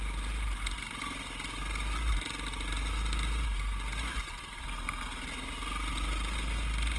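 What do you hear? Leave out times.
Dirt bike engine running at steady trail-riding speed, heard from a camera mounted on the bike, with heavy wind rumble on the microphone.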